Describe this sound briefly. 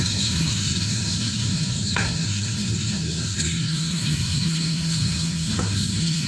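Onions frying in oil in a pot: a steady sizzle over a constant low hum.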